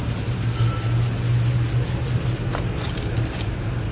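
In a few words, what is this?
pencil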